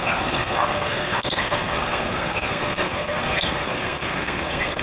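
Thin stream of water running from a bathroom sink faucet, dripping and splashing as a kitten drinks from it. A sharp double click about one and a half seconds in, and a fainter one a couple of seconds later.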